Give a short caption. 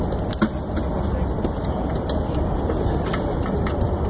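Small metallic clicks and light rattles of needle-nose pliers and wiring being handled in an engine bay, over a steady background noise.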